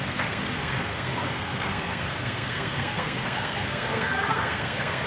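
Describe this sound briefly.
Steady background noise with faint, distant voices now and then.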